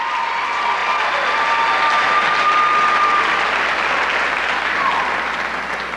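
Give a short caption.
Audience applauding in a large hall.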